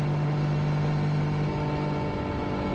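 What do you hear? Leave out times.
Yamaha MT-09's inline three-cylinder engine running through an Akrapovic exhaust, holding a steady note at cruising speed.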